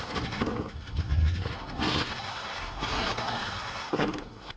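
Radio-controlled monster truck's motor whining up and down in pitch as it is throttled hard across the dirt, with several thumps as the truck hits the ramps and lands. The loudest thump comes a little over a second in. The sound breaks off briefly near the end.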